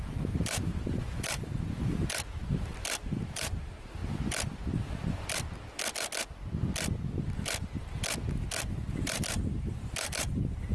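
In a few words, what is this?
camera shutter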